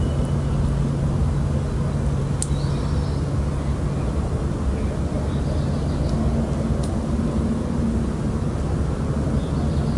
Шум производства, пение птиц и шелест камышей
Donetska oblast, Ukraine, 25 March 2019, 07:30